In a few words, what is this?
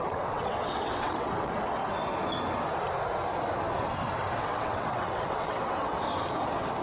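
outdoor ambience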